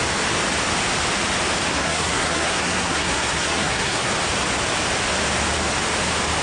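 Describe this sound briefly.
Water pouring over a dam spillway: a steady, even rush.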